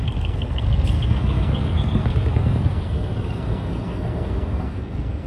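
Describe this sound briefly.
Large trucks' diesel engines running as the trucks roll slowly past, a deep steady rumble.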